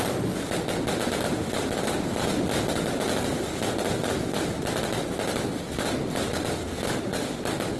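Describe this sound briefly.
Professional fireworks display at close range: a dense, unbroken barrage of rapid bangs and crackle as aerial shells are launched and burst overhead.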